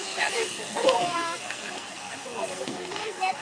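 Indistinct voices and chatter of people around a BMX start hill, over steady outdoor background noise.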